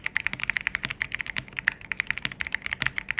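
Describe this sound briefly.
Typing sound test on an MKC75, a 75% mechanical keyboard with an aluminium case, top-mounted with a polycarbonate plate and JWICK Splash Brothers switches.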